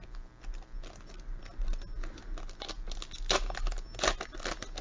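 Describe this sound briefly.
A foil trading-card booster pack being torn open, its wrapper crinkling and crackling.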